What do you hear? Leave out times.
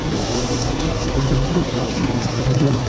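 Fortschritt E 514 combine harvester running steadily under load while harvesting grain: the diesel engine and the threshing machinery, heard from inside the cab.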